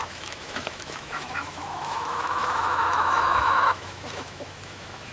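A chicken's drawn-out call, growing louder over about two seconds and then stopping abruptly. Before it come a few faint clicks and rustles.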